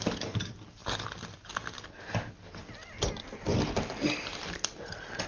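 Metal ceiling-fan brace bar being worked up through a hole in the drywall ceiling, giving irregular clicks, knocks and scrapes with rustling in between.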